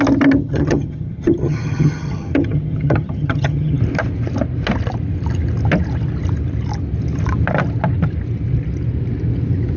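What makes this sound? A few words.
pouring water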